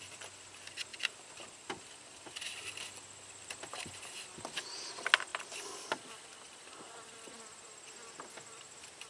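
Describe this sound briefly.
Plastic wiring-harness loom and wires being handled and probed.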